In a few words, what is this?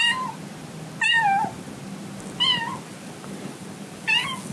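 cat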